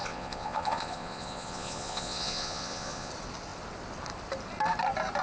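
Portable gas camp stove burning with a steady hiss under a pot of heating cooking oil. A brief pitched sound comes near the end.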